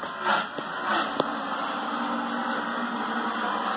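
A stock car race broadcast playing on a television in a small room: a steady drone of race car engines coming through the TV's speakers, with a faint click about one and a half seconds in.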